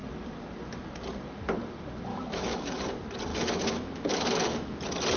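Plastic toy gears meshing and rattling as they are turned by hand, in a few short bursts of clatter in the second half, after a single click.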